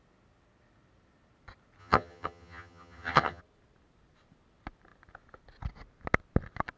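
Clicks and knocks of a handheld camera being handled and moved. A few come about one and a half to two and a half seconds in, some with a short ringing tone, and a quicker run of sharp knocks follows near the end.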